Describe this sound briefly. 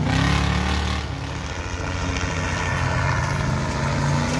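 Off-road trophy trucks racing past at speed on a dirt course, engines revving up and down as they go by.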